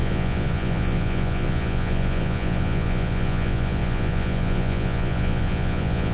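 Isuzu Forward truck's diesel engine running steadily with a low, even rumble, the alternator charging at about 28 volts on its 24-volt system.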